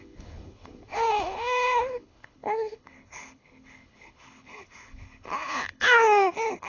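Three-month-old baby cooing and babbling in drawn-out, rising and falling vocal sounds. There is a long one early, a short one, and a louder run of coos near the end.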